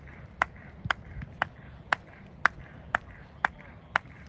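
Sharp hand claps in an even beat, about two a second, keeping time for a group warm-up drill.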